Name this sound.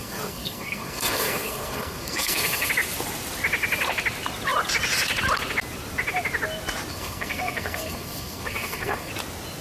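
animal calls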